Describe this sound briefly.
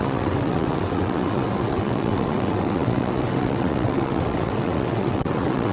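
Steady roar of airliner cabin noise inside an Airbus A319 in flight.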